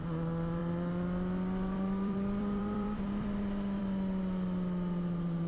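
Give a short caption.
Yamaha XJ6's 600 cc inline-four engine running steadily under way.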